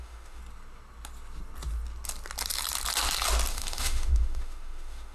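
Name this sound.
plastic wrapper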